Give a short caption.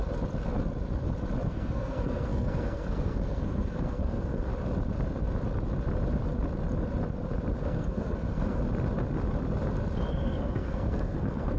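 Wind rushing over a bike-mounted camera's microphone at racing speed, over the steady rolling hum of a track bicycle's tyres and chain on the wooden velodrome boards.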